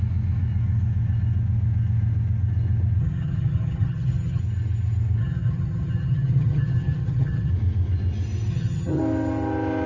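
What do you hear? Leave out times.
Norfolk Southern GE diesel locomotive sounding its multi-note air horn as it comes up and passes close by.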